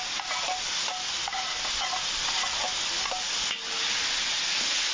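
Beef pieces sizzling in hot oil and green seasoning in a large metal karahi, with a metal spoon scraping and clinking against the pot as they are stirred. The clinks stop after a last sharper knock about four seconds in, leaving steady sizzling.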